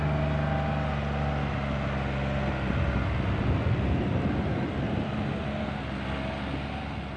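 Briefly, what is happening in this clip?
Powertrac Euro 50 tractor's diesel engine running under load while it hauls a fully loaded dual-tyre trolley.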